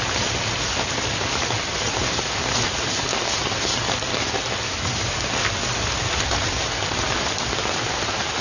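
Steady rain from a thunderstorm, with many sharp individual drop ticks scattered through it.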